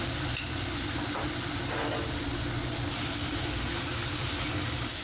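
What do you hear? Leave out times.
A tuna block sizzles loudly as it sears in a hot cast-iron grill pan.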